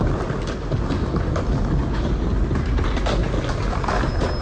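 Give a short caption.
Skateboard wheels rumbling over paving, with scattered clacks and knocks of boards.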